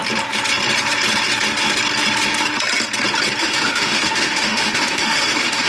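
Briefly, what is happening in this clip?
Washmatic toy washing machine's small electric motor running and its drum turning with cookies inside, a steady whirr with a rattly hiss.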